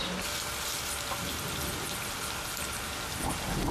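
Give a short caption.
Tofu deep-frying in hot cooking oil: a steady fine crackling sizzle.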